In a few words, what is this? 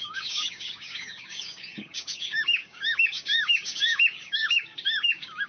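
cockatiel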